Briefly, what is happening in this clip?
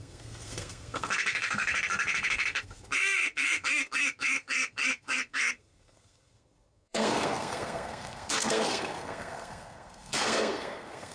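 A series of about nine evenly spaced duck quacks.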